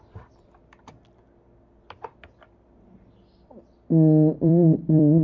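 A few faint, widely spaced keystrokes on a computer keyboard, then a man's voice for the last two seconds or so.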